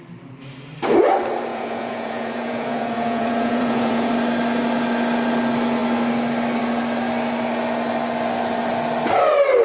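Spindle moulder's motor switched on: it starts suddenly about a second in and runs at a steady pitch with a steady whine, the bare spindle turning with no cutter fitted and no wood being cut. Near the end it is switched off and the pitch falls quickly as the spindle winds down.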